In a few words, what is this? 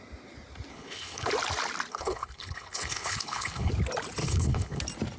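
fish landing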